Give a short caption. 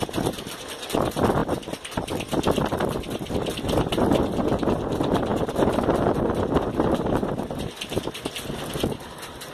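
Strong gusting wind buffeting the microphone and the boat's canvas enclosure, with many sharp flaps and knocks.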